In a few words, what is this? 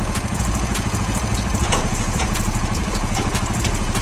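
excavator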